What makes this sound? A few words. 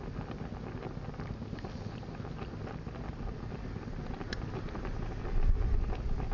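wind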